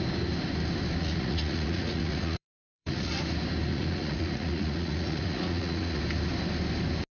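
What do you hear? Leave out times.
Steady low engine and road rumble heard from inside a moving vehicle.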